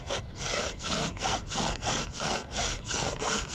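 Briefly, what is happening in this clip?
Bow drill being sawed back and forth: the wooden spindle grinds and squeaks in a freshly carved socket in the hearth board, one rasping stroke for each pass of the bow.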